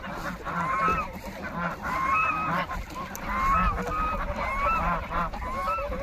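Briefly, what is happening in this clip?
A flock of white domestic geese honking.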